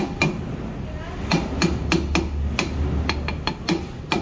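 A hammer striking a car's rear brake drum to knock it loose for removal: about a dozen sharp metallic blows at an uneven pace, each with a brief ring.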